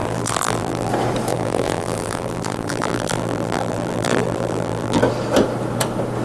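Scattered light clicks and knocks of hands handling and plugging in cables behind a desk monitor, over a steady low hum.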